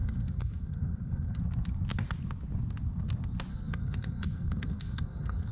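Split-log campfire crackling, with irregular sharp pops, the loudest a quick cluster about two seconds in, over a low steady rumble.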